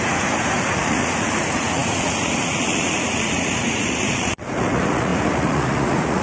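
Steady rush of a stream pouring through a narrow rocky chute, mixed with wind on the microphone. The sound drops out for an instant a little under four and a half seconds in, then resumes.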